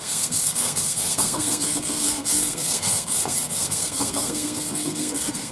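A scandi-ground puukko blade stroked quickly back and forth on a wetted, worn abrasive belt: an even run of short rasping hiss, several strokes a second.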